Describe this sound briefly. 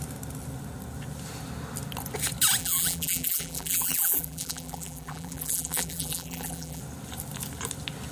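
Close-up mouth sounds of a person eating a stick of fish sausage.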